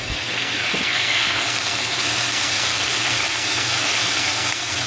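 Sliced onions, peppers and root vegetables sizzling in olive oil in a speckled enamel stockpot: a steady frying hiss that swells about a second in, over a low steady hum. A couple of handling knocks come in the first second.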